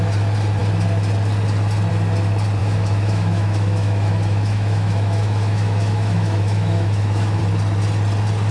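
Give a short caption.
International 1256 tractor's diesel engine running steadily under load, driving a New Holland 790 forage chopper as it picks up and chops a windrow of hay.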